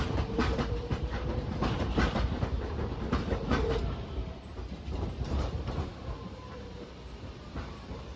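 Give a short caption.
Hiroshima Electric Railway 3800-series articulated streetcar pulling out and passing close by, its wheels clacking over track joints and points under a slowly rising whine.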